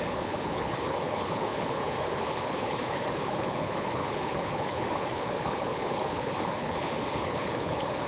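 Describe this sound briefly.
River rapid: water rushing and splashing steadily over and between boulders.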